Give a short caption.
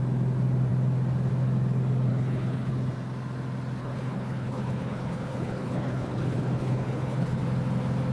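Cessna 206's single piston engine and propeller droning steadily, heard from inside the cabin.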